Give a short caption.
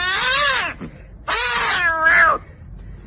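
A kitten meowing repeatedly.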